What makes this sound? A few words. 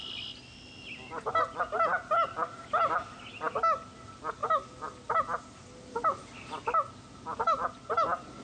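goose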